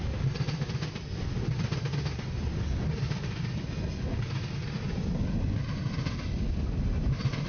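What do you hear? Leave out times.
Freight train cars (covered hoppers and a tank car) rolling past close by, their wheels clattering over a rail diamond crossing in a repeating clack.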